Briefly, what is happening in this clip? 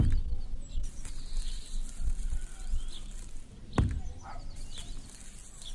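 Small birds chirping over a low, steady rumble.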